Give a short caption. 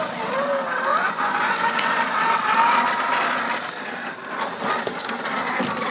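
Electric drive motor and gearbox of a 1/10-scale RC crawler whining under throttle. The pitch rises and falls as the throttle changes.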